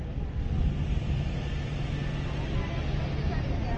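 A vehicle engine running with a steady low hum, under a constant rush of road and wind noise. Faint voices are mixed in.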